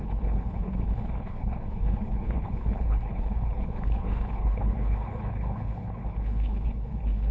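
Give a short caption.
Cabin noise inside a 2011 Subaru STI driving at about 40 mph with the windows closed and the A/C running: a steady low rumble of its turbocharged flat-four engine and road noise, with no sudden events.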